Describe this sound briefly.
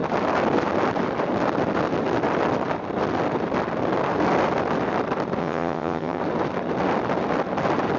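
Steady wind rush buffeting the microphone of an action camera on a motorcycle moving at road speed, with no clear engine note standing out.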